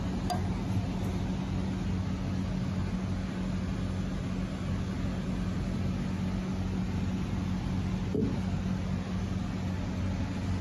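Mercedes E320 convertible's fuel filler door: a sharp click about half a second in as it is pushed open, then a louder thump near the end as it is pressed shut. A steady low hum runs underneath.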